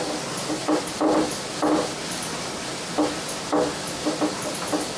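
Duster wiping across a whiteboard, giving a series of short, irregular squeaks.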